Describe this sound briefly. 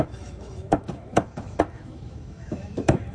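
A heavy knife chopping through diamond trevally flesh and bone onto a wooden chopping block: about ten sharp, irregular chops, some in quick pairs.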